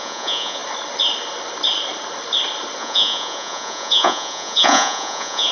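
A short high chirp repeating steadily, about three every two seconds. Two sharp knocks come a little past the middle, the second one louder.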